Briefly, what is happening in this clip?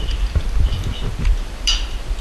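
Via ferrata carabiners and lanyard hardware clinking and clicking against steel rungs and cable as the climber handles and moves them, a run of irregular sharp metallic clicks over a low steady rumble.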